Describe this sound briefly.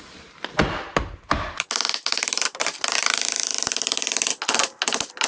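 Vinyl threshold insert being snapped and pressed into its aluminum track, giving scattered sharp clicks and knocks.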